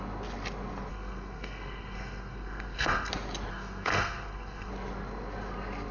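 Two sharp knocks about a second apart as baby kai-lan (Chinese broccoli) is handled and sorted on a kitchen counter, over a low steady hum.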